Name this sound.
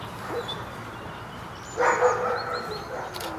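dog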